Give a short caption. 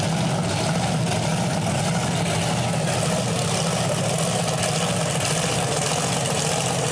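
Engine of a lifted square-body Chevy mud truck on tractor tires running at a loud, steady idle.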